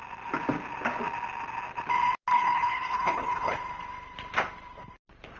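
A steady high-pitched tone that swells louder about halfway through and stops abruptly near the end. Under it come a few light knocks and rustles as a bulky suit is handled into a box.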